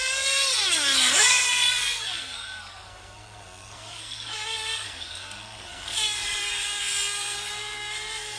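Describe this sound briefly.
Two-stroke nitro engines of 1/8-scale XRAY GTX 8.2 GT cars, REDS GT 5T engines, screaming around a track, pitch rising on the straights and dropping off into the corners.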